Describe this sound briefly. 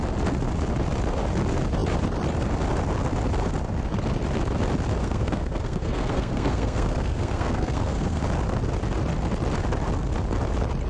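Steady wind rush buffeting the microphone, mixed with tyre and road noise, from riding a BMW C-Evolution electric scooter at highway speed. The electric drive adds no engine sound of its own, so the wind dominates.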